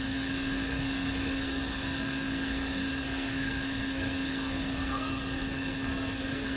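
Electric blower feeding air to a forge through a flexible hose, switched on and spinning up within about half a second, then running steadily with a constant hum and whine.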